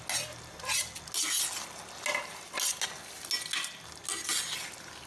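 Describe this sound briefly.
Metal spoon stirring raw shrimp into a simmering tomato sauce in a pot, with irregular sharp clinks and scrapes of the spoon against the pot.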